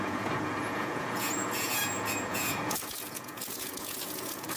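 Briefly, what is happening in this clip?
Twin-shaft shredder running, its interlocking hook blades gripping and breaking up a wooden rod.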